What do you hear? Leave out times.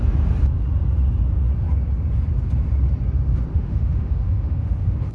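Running noise of a train heard from inside the passenger cabin.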